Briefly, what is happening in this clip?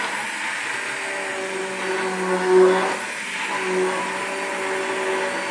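Hand-held immersion blender running in a stainless steel pot, mixing roux into hot milk for a white sauce.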